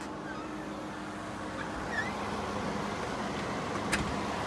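Window air conditioner running, heard from its outside end: a steady fan noise that grows louder as it is approached, with a single sharp click about four seconds in.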